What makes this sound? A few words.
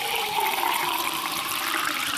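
pouring liquid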